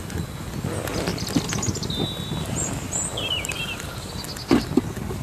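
Wood crackling and popping as it burns in a folding steel twig stove, with small birds chirping. About four and a half seconds in there is a single louder metal knock as a pot is set on top of the stove.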